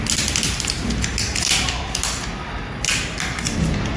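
Crinkling and tearing of a small paper-and-plastic packet being opened by hand to take out a new protective lens, with irregular sharp little crackles and clicks.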